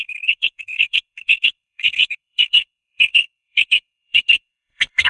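Common quail calling: a quick run of short, high, clipped notes, often in pairs, about two a second, with a louder, harsher call near the end.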